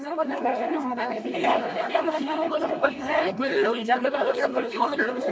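A crowd of people talking over one another: overlapping, indistinct chatter of several voices at once.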